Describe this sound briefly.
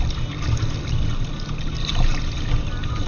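Paddle strokes and choppy river water splashing and lapping against the hull of a Feathercraft folding kayak, over a low steady rumble.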